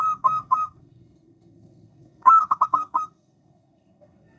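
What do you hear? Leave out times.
Zebra dove (perkutut) giving its rapid staccato call.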